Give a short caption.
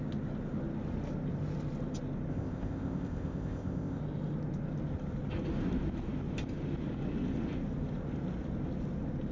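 Fishing charter boat's engine running with a steady low drone, with a few light knocks and clicks on top.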